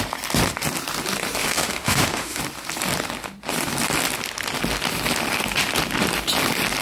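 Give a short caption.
Grey plastic courier mailer bag being handled, crinkled and torn open by hand, making irregular crackling and rustling with sharp crackles and a couple of short pauses.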